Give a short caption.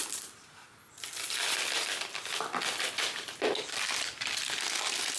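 Plastic snack packets crinkling as they are handled, opened and emptied into a popcorn bucket.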